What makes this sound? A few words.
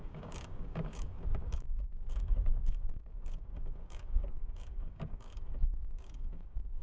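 ratchet wrench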